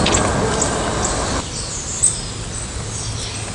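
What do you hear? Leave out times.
Wild birds chirping with repeated short descending calls over a faint outdoor hush.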